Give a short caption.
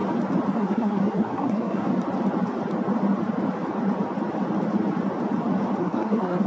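Steady road and tyre noise of a car travelling at highway speed, an even rush with no sudden changes.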